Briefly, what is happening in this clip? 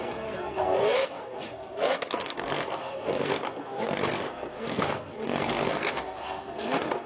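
Car engine revving hard with tyres squealing as it spins donuts in a burnout.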